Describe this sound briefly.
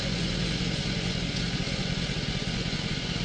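Petrol-station fuel dispenser running steadily, its pump humming as petrol flows through the hand-held nozzle into a motorcycle's tank during refuelling.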